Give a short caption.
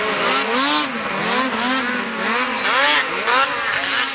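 Several racing snowmobile engines revving hard, their pitch swooping up and down over and over as the sleds accelerate and back off through the jumps, with more than one engine heard at a time.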